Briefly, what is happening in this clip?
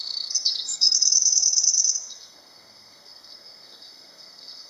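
Eurasian wren singing: two loud, fast songs of rapid high trills and sharp notes.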